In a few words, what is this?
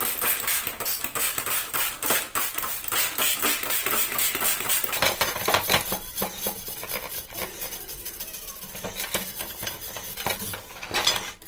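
wire brush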